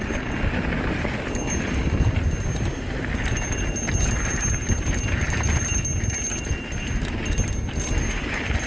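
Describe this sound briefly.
Mountain bike descending loose, rocky singletrack: wind buffeting the microphone and tyres crunching and rumbling over dirt and stones. On top of this, a fast high ticking buzz from the rear freehub while coasting.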